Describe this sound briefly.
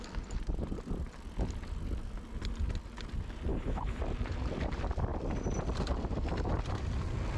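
Wind buffeting a helmet or chest camera's microphone on a fast mountain-bike descent, with a Giant Reign mountain bike's tyres on a dirt trail and the bike rattling and clicking over bumps.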